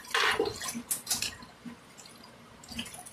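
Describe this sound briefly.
Bare hands squishing and kneading sauce-coated sliced pork and onions in a mixing bowl: a few scattered wet squelches.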